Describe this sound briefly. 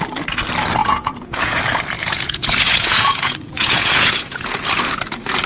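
Hands rummaging through a pile of small hard-plastic toy figures and parts: a continuous clattering and scraping of plastic pieces knocking together, with a couple of brief pauses.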